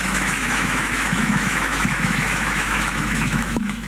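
Congregation applauding, the clapping dying away near the end.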